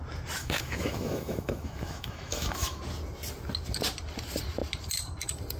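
Ratchet wrench and hand tools clicking and clinking on metal engine-bay bolts: a handful of separate sharp clicks and knocks, with a small cluster of them a little after five seconds.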